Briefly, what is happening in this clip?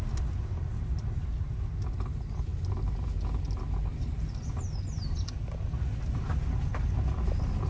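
Steady deep rumble of a vehicle on the move, road and wind noise with no clear engine note.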